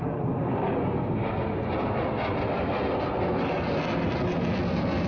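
Fighter jet flying past, its engine noise a loud, steady rumble that swells about half a second in.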